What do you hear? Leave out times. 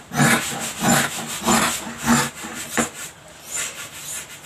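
Scissors cutting a long straight line through velour (mobra) dress fabric.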